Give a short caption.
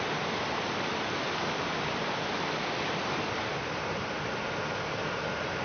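Rushing water: the discharge from a small hydropower plant's Francis turbines pouring out of the tailrace and tumbling over rocks into the river.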